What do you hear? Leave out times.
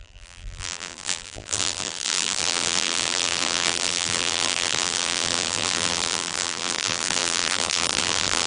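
Leafy branches and dry stalks rustling and crackling under a baby elephant as it kneels and shuffles about in them.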